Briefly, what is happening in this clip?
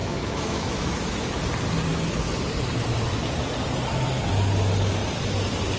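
Water jets of an ornamental fountain splashing into its basin.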